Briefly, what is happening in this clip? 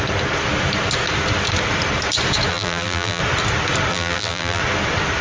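Small light metallic clicks and ticks of steel wheel parts being handled and seated together during assembly of a wireline conveyance wheel.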